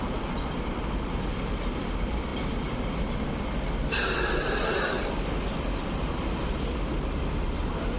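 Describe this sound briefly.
Hong Kong MTR Light Rail Phase 5 light rail vehicle (CRRC-built) running into a platform and coming to a stop, with a steady low rumble from its running gear.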